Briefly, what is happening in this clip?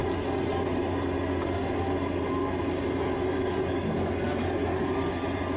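A steady low rumble over a constant deep hum, with a few faint clicks on top.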